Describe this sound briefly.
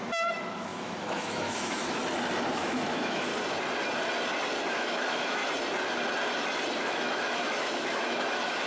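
Passenger train hauled by a CKD diesel-electric locomotive passes at speed.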